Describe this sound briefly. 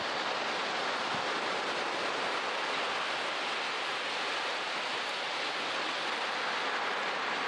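Ocean surf washing on a sandy beach, a steady unbroken rush.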